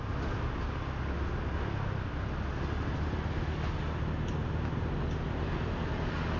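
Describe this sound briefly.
Motorbike engine running steadily at low riding speed, heard from the rider's seat, with road and traffic noise around it.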